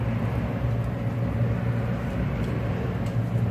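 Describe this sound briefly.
Steady low mechanical hum with a constant hiss, like a running fan or household appliance.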